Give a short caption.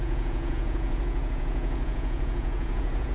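Erkunt tractor's diesel engine running steadily while pulling a harrow, heard from inside the cab.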